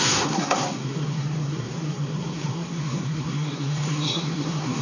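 Steady low engine hum running without let-up. A brief loud rustling burst comes at the start, with a smaller one just under a second in.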